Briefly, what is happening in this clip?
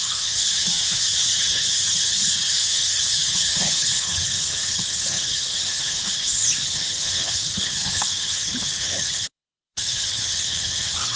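Steady high-pitched drone of forest insects.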